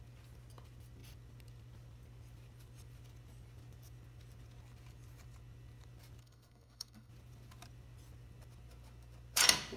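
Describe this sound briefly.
A few light metal clicks as a finned alloy cylinder barrel is eased up its studs and off the piston of a Vincent twin engine.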